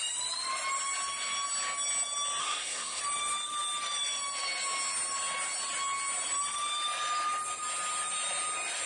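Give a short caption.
Air-powered rock drill on a pneumatic support leg running with its rod spinning free.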